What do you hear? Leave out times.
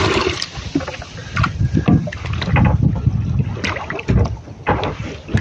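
Water running into a live-bait bucket.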